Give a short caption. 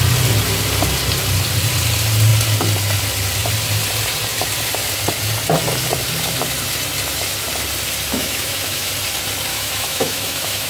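Food frying in oil in a wok with a steady sizzle, and a metal spatula clicking and scraping against the wok now and then as it is stirred.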